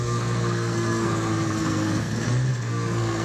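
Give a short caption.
Engine of an open-sided vehicle running steadily while it drives along.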